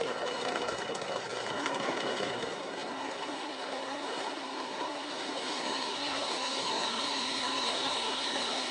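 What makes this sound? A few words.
drill press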